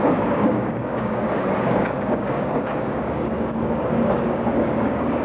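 Street traffic: a steady rumble of passing cars and engines, with a low hum running through it.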